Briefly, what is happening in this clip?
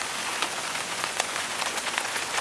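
Steady rain falling, with many sharp drop hits close by.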